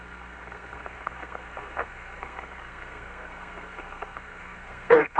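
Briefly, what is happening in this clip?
Open air-to-ground radio channel from the Apollo 17 moonwalk: a steady hiss with a faint low hum, broken by a few short clicks and pops, with no voices.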